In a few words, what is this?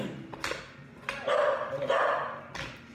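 dog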